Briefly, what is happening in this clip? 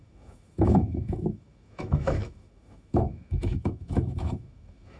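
Kitchen food-prep sounds: a long run of separate knocks, taps and scrapes of a knife, hands and cut vegetables on a plastic chopping board and in a metal roasting tray.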